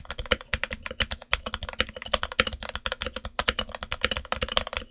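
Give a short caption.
Continuous fast typing on a Redragon K530 mechanical keyboard fitted with Gateron Milky Yellow switches and Cherry-profile PBT keycaps. It is dampened with switch pads and felt and neoprene foam.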